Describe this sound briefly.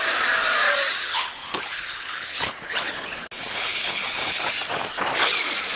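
Large radio-controlled trucks running and jumping on dirt.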